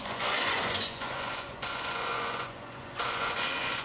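Handling noise as the stainless steel camera head is screwed onto the threaded end of a sewer inspection camera's push cable: a rustle about half a second in, then three short stretches of scraping as the head is turned.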